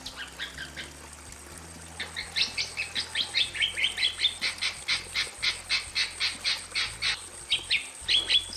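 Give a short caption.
A pair of Bali mynas calling.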